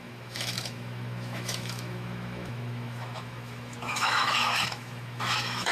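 Metal spoon scraping and mixing a thick, dry chicken and chana dal mixture in a stainless steel pot: a few faint scrapes at first, louder scraping about four seconds in, then a sharp clink of the spoon against the pot near the end. A steady low hum runs underneath.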